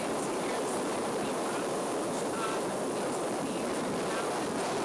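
Loud, steady wind buffeting the microphone, a dense rumble that nearly buries a woman's voice talking underneath.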